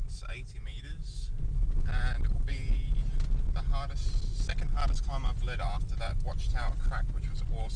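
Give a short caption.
Steady low rumble of a moving car heard from inside the cabin: tyre and engine noise while driving.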